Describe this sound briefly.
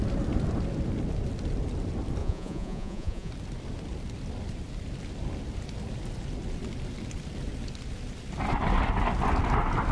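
Rain with rolling thunder: a deep low rumble under a steady hiss of rain.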